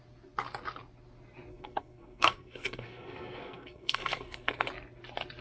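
Small hinged clear plastic box of center drill bits being opened by hand: tape picked off, the lid clicking, and a small plastic bag of bits crinkling. Scattered sharp clicks, the loudest about two seconds in, with a stretch of rustling after it.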